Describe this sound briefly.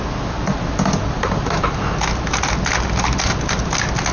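QiYi Valk 3 Elite M magnetic 3x3 speedcube turned fast during a timed solve: quick runs of plastic clicking and clacking with short pauses between.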